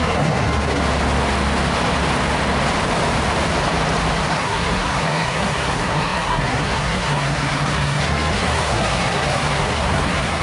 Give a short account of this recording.
sound of the waves, Traffic Sound, On the coast, Zoom H2n MS +XY